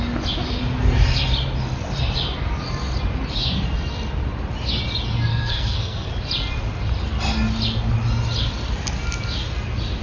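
Small birds chirping repeatedly, short high chirps coming about every half second, over a steady low outdoor background rumble.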